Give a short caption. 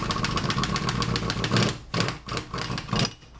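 Pneumatic impact wrench hammering on a trailer-hitch ball nut.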